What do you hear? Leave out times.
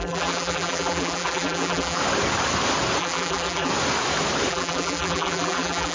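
Small waterfall pouring down a rock chute into a shallow pool.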